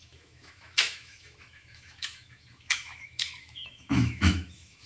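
Chewing fishballs with the mouth closed: scattered wet clicks and lip smacks, and about four seconds in a short, low voiced hum, the loudest sound.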